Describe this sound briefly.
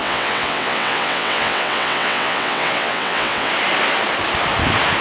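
Steady outdoor rushing noise.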